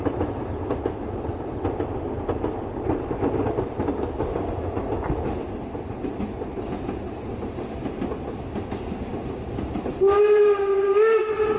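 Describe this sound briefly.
Narrow-gauge steam tank locomotive 99 1734 running with a passenger train, its exhaust puffing steadily.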